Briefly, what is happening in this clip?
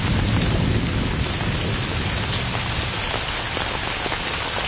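Heavy rain pouring down with deep rolling thunder.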